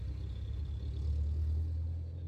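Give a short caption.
Low rumble of a car's engine and road noise heard inside the cabin while driving in traffic.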